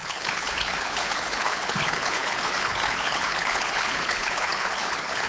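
Audience applauding, swelling over the first half second and then holding steady.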